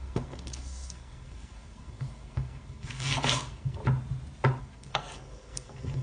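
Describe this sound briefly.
Knife cutting firm porcini (Boletus edulis) on a wooden cutting board.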